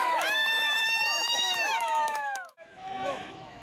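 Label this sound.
crowd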